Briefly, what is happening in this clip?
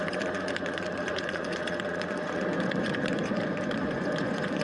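Underwater harbour noise picked up by the camera: a steady mechanical drone with several held tones, like distant boat engines, over a fine crackle of clicks.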